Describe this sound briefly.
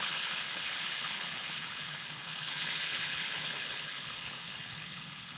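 Hot butter in a cast-iron Dutch oven sizzling as canned peaches and their syrup are poured in over the batter.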